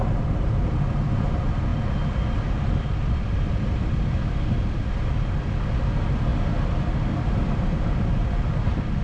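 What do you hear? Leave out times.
Car driving slowly along a snow-covered road: steady low rumble of tyres and engine, heard from inside the car.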